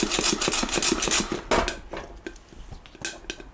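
Freshly roasted coffee beans rattling and sliding in a one-handled pot as it is shaken in quick strokes at the end of the roast, with the heat off. A little over a second in, the pot is set down with a single clunk, followed by a few faint clicks.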